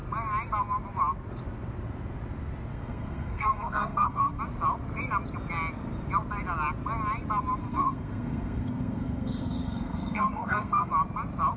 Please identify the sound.
Speech > Solo speech
Giao Mẫu Đơn Bao Ngọt Bán Xổ.
Man sell strawberry say 'Giao mẫu đơn bao ngọt, bán xổ. Một ký 50 ngàn. Dâu tây Đà Lạt mới hái, bao ngon bao ngọt'. Record use iPhone 7 Plus 2025.01.03 17:12
business, male, man, sell, strawberry, voice